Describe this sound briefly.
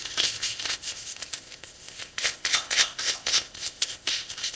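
A tarot deck being shuffled by hand.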